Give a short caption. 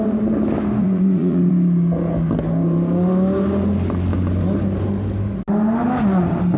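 Supercar engines running and revving in short edited clips: a loud, steady engine note with gliding pitch, cut off sharply.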